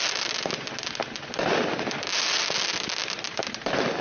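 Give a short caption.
Aerial fireworks firing in quick succession.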